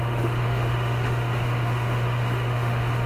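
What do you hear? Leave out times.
Steady low hum with an even hiss, unchanging throughout.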